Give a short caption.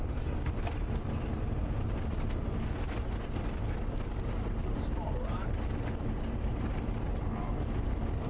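Vehicle driving on a gravel road, heard from inside the cab: a steady low rumble of engine and tyres, with scattered small ticks.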